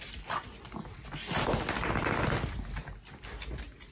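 Miniature dachshund's claws clicking on a tiled floor as it walks: a quick run of sharp clicks starting about one and a half seconds in and lasting about a second.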